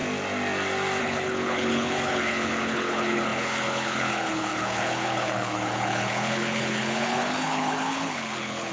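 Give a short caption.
Mud truck on tractor tires running hard through a deep mud pit.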